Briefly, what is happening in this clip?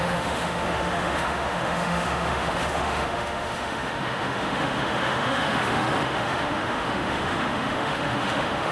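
Steady drone of a commercial gillnet fishing boat's engine, heard from its enclosed work deck.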